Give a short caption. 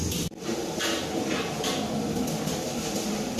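Kitchen handling noise: faint knocks and rustles of things being moved on a stainless-steel work table over a steady background hum.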